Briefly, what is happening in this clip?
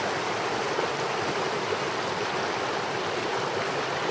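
Small shallow stream rushing over rocks and riffles, a steady, even rush of running water.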